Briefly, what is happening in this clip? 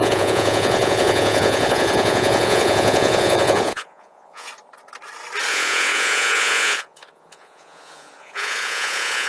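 Domestic sewing machine stitching a zigzag, starting and stopping.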